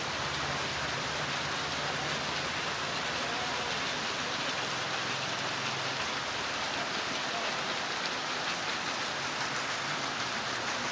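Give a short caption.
Torrential rain falling steadily: a dense, even rush of rain on the ground that doesn't let up.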